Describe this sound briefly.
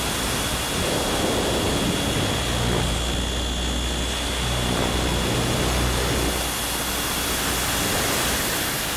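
Align T-Rex 700 radio-controlled helicopter in flight, heard from a camera mounted on it: a steady high whine over a low rotor hum, with wind rushing across the microphone in swells.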